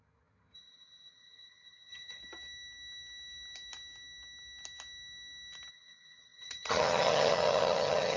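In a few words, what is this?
multimeter beep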